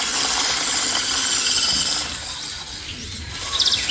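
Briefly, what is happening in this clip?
Small electric RC monster truck driving through shallow puddles on wet concrete, with water splashing over a steady outdoor background noise.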